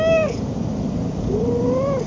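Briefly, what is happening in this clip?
Cat meowing repeatedly.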